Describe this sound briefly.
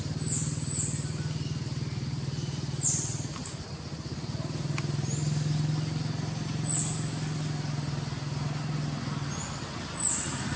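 Steady rumble of road traffic.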